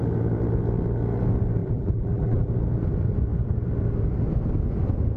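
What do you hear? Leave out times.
Yamaha NMAX 155 scooter's single-cylinder engine running at a steady cruise while ridden.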